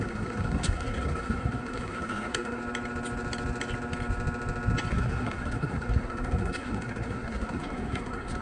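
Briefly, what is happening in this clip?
Eating sounds: chewing of noodles, with scattered light clicks of chopsticks against a ceramic plate, over a steady electrical hum.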